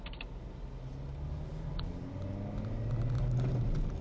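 Car engine heard from inside the cabin, revving up as the car pulls away and accelerates, its pitch and loudness rising over about three seconds. A couple of short sharp clicks sound near the start and about two seconds in.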